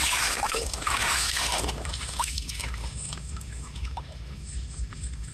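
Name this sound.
water splashing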